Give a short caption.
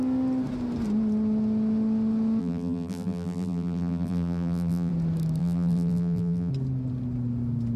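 Toyota Altezza's Beams 3S-GE four-cylinder engine heard from inside the cabin on a full-throttle quarter-mile run. Its pitch climbs through the gears.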